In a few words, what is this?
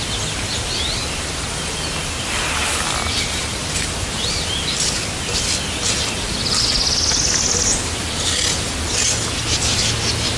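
birds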